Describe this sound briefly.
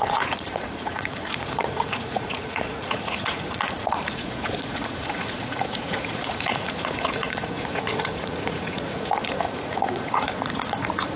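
American Pit Bull Terrier gnawing a raw beef rib: irregular crunches and clicks of teeth on meat and bone.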